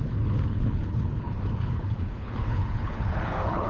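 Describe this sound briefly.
Wind buffeting the microphone of a bicycle-mounted camera, together with tyre and road noise from the bike rolling on asphalt at about 20 km/h: a steady low rumble with a faint, steady high tone.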